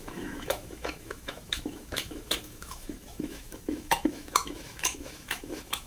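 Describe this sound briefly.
Crunching and chewing of crispy fried pork.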